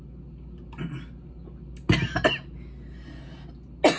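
A woman coughing: a small cough about a second in, then a loud fit of coughs around two seconds in and another near the end. She has breathed in some of her drink.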